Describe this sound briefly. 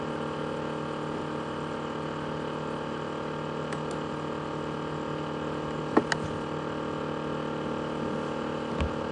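ASUS X543UA laptop's CPU cooling fan running with a steady whine.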